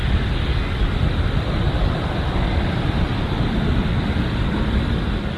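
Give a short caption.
Boeing 787-8 jet engines at takeoff thrust as the airliner makes its takeoff roll and lifts off: a loud, steady, deep rumble.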